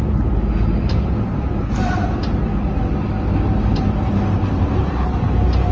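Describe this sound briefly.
A steady low mechanical hum, like machinery or an idling engine.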